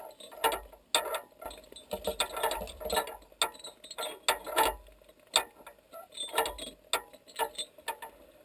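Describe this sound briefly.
Irregular clicking and crackling heard underwater, the clicks coming in uneven clusters with short lulls.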